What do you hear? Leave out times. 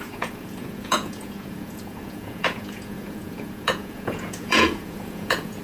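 Eating at a table: about ten scattered, sharp clicks of a metal fork and spoon against a plate of rice and stew.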